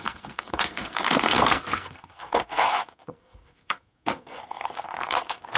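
Cardboard and plastic action-figure packaging being torn and crinkled by hand as the figure is taken out, with a pause of about a second midway before the plastic tray crinkles again.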